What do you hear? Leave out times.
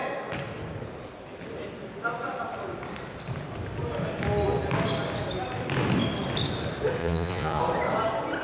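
Futsal ball being kicked and bouncing on a wooden sports-hall floor, the thuds echoing in the large hall, with players' voices calling out.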